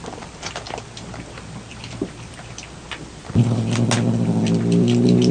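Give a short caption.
Domestic cat growling.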